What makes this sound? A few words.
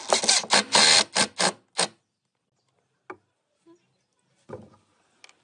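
impact driver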